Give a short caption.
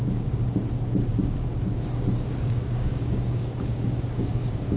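Marker pen writing on a board: a faint run of short strokes as characters are written.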